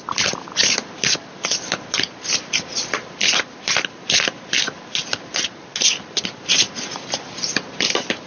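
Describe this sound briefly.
A deck of oracle cards being thumbed off one card at a time from hand to hand.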